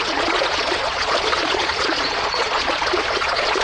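A shallow river running over rocks: a steady burbling rush of water with many small splashes.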